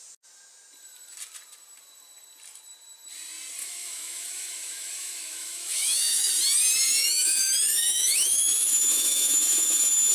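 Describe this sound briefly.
Cordless drill running into the sheet-metal fender. It starts with a low whirr.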